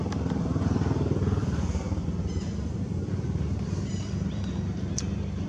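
A steady low engine rumble, like a motorcycle running, with one short sharp click about five seconds in.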